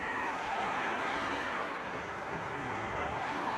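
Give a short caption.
Diesel engines of fire vehicles running as they pull out of the station, a Mercedes Sprinter command van passing.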